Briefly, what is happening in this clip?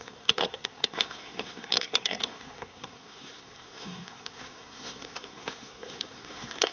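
Footsteps moving slowly through forest undergrowth: irregular snaps and crackles of dry twigs and deadfall underfoot, with rustling of leaves and brush.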